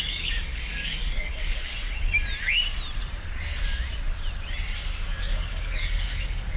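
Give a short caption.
Several birds chirping and calling, short curving whistled notes and a brief rapid trill, over a steady low rumble.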